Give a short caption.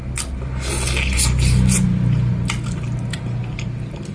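Close eating sounds: biting and chewing soft stewed chicken with wet mouth noises, now and then the clink of a metal spoon on a bowl, over a steady low hum.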